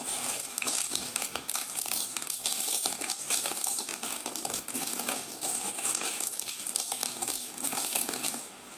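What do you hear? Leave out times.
A heap of white slate pencil sticks stirred and tossed by hand in a pan, the hard sticks clattering and clinking against each other and the pan.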